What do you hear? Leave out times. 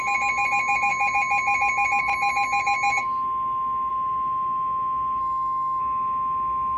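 A NOAA weather alert radio sounding a rapid two-tone warbling alarm.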